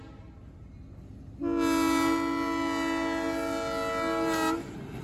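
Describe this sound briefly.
Whitewater Valley Railroad diesel locomotives 709 and 25 sounding the grade-crossing horn signal.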